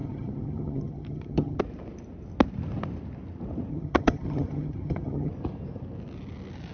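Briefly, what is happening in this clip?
Fireworks launching and bursting in quick, irregular succession, many sharp bangs one after another.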